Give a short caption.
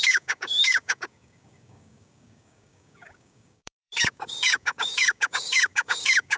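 Female grey francolin (teetar) calling.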